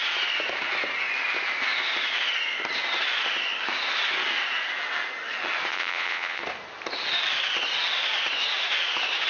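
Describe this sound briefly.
Fireworks display firing without a break.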